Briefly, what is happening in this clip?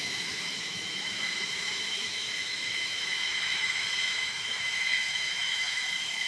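F-15 jet engines running with a steady high-pitched whine over a rushing hiss.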